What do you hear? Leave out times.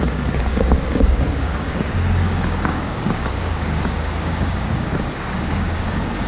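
Steady rain falling.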